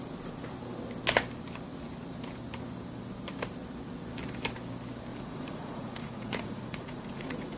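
Plastic pieces of a Wolf Tooth Cube, a skewb-type twisty puzzle, clicking now and then as it is turned in the hands: one sharper click about a second in, then a few light clicks spaced a second or so apart.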